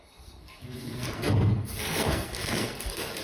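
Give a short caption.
Handling noises.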